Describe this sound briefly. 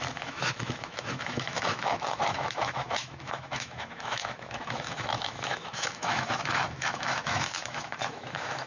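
Table knife sawing through crispy fried chicken and the thin black plastic takeout bowl beneath it: irregular crunching and crackling, with the blade scraping and snapping through the plastic rim.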